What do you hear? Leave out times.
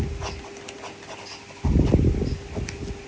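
Pelikan M600 fountain pen's 14-karat gold nib writing on lined paper.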